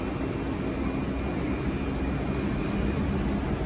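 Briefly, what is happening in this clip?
New York City subway 1 train of R62A cars running along the station platform: a steady rumble of steel wheels on rail.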